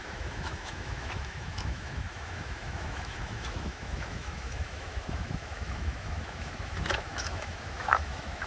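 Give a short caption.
Shallow river rushing over rocks and small rapids, a steady hiss, with wind buffeting the microphone as a low rumble.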